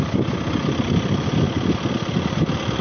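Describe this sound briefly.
A vehicle driving slowly through deep snow, its engine running under a rough, uneven low rumble.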